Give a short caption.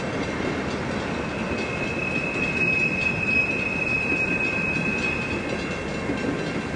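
Freight train of tank cars rolling past: a steady rumble of steel wheels on the rails.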